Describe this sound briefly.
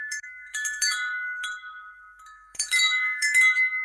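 Wind chimes tinkling.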